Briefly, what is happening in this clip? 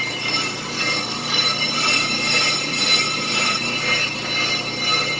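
Brake lathe turning a cast-iron brake rotor while its twin cutting bits cut both faces: a steady high squealing ring made of several tones over a low motor hum, wavering slightly in level.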